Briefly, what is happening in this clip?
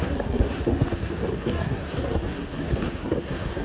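Wind buffeting the microphone aboard a moving boat, over the rush of seawater, with many small crackling hits.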